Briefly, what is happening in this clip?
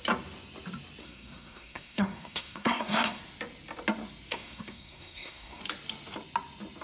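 Irregular metal clicks, knocks and short scrapes from hand work on the underside of a Ford F-150's V8 engine, as parts and a cable are shifted to work the oil pan down.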